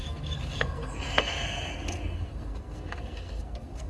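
Handling noise: a few light clicks and taps of small parts being picked up and handled, over a low steady rumble.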